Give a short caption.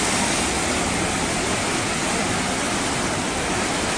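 Fast river water rushing steadily through a standing surf wave, a loud, unbroken churn of whitewater.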